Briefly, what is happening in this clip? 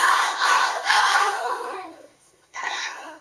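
A class of young children chanting phonics sounds together in rhythmic unison.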